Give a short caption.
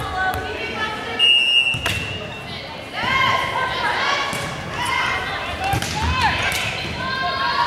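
A volleyball rally in a gym.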